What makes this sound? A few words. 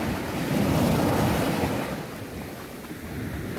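ocean waves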